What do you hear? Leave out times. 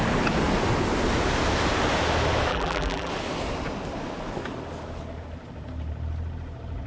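Small fishing skiff under way across a shallow flat.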